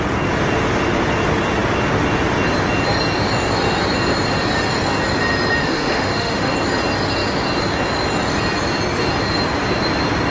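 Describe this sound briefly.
Large demolition excavator running.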